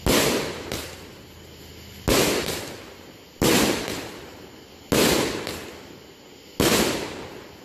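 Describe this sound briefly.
Magical Barrage 500-gram firework cake firing its shots one after another.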